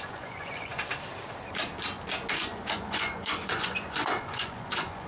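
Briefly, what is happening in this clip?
Sharp metallic clicks and clinks as a steel wheel hub and its new wheel studs are worked on a press bed.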